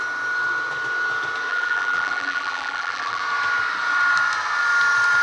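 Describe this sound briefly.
Bachmann OO-gauge Class 158 diesel multiple unit model playing its SWD Class 158 DCC sound file through its pair of small speakers.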